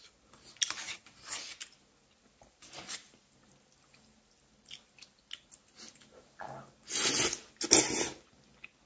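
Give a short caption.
A person slurping and chewing instant noodles close to the microphone.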